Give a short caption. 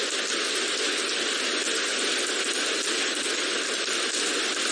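Recorded rain ambience: a steady hiss of falling rain with scattered faint drop ticks, thin in the low end.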